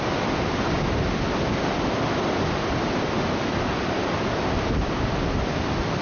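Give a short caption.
Storm surf whipped up by Typhoon Fanapi, rows of breaking waves making a steady rush of noise.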